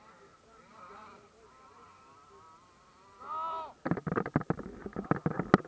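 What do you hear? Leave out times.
Motors of radio-controlled cars whining, their pitch rising and falling as they speed up and slow down around the track.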